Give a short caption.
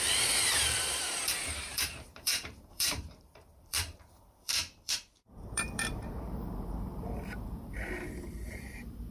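Hand work with a screwdriver on the cast-iron frame of a washing mangle.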